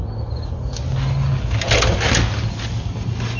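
A steady low rumble with a few sharp knocks and clicks a little past halfway, the loudest about two seconds in.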